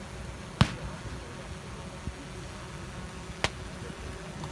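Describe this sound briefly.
Firecrackers going off in the burning king boat.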